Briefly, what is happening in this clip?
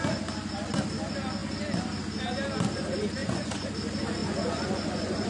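A volleyball being struck by hand during a rally.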